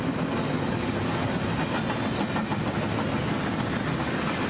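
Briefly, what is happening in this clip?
Double-stack intermodal freight train's container-laden well cars rolling past close by: a loud, steady rumble and clatter of steel wheels on the rails.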